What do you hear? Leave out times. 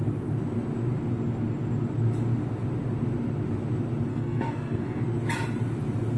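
Steady low rumble of a commercial kitchen's exhaust hood fan and gas burner, with a few brief knocks of a metal ladle stirring rice in a large aluminium pot.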